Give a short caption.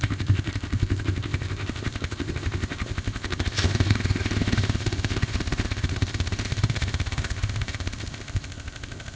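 Kymco MXU quad bike engine running steadily, a low even drone.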